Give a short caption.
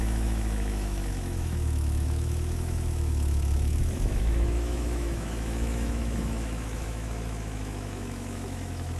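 Off-road truck engine revving in repeated rising-and-falling bursts while crawling a rock obstacle, over a steady low rumble.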